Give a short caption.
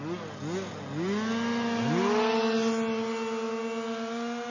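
Gas backpack leaf blower running steadily at high throttle.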